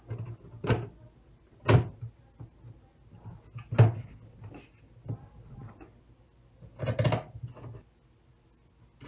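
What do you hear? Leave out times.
Irregular clicks, knocks and scrapes from a Dell Wyse 5060 thin client being reassembled by hand, its parts pressed into place and screws driven into the case with a screwdriver.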